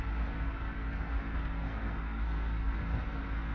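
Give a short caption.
A boat's engine running steadily, a low hum with a constant pitch, under a haze of wind and water noise.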